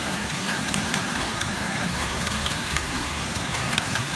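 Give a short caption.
OO scale model diesel train running on the layout track.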